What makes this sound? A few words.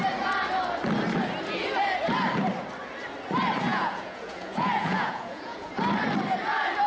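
chanting voices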